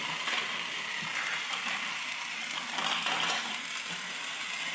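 Battery-powered Thomas & Friends TrackMaster toy train engines running along plastic track, their small geared motors whirring steadily.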